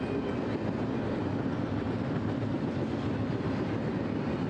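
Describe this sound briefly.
Double-stack intermodal freight train's container-laden well cars rolling past: a steady rumble and clatter of steel wheels on the rails, with a few faint, brief high wheel squeals.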